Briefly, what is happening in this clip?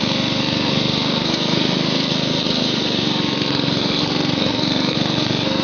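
1967 Wheel Horse Lawn Ranger's 6 HP Tecumseh single-cylinder engine running steadily under load, driving the STR-324 snowthrower as it throws snow.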